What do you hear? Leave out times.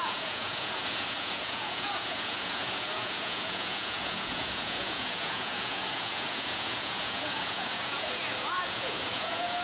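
Waterfall pouring down a rock chute in a steady, dense rush of water.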